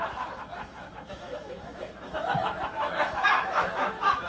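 Theatre audience laughing, softer at first and building up about halfway through.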